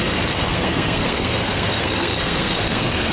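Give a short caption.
Inside a C-17 Globemaster III's cargo hold with the paratroop door open: the four turbofan engines and the air rushing past the doorway make a steady, loud rushing noise with a thin high whine.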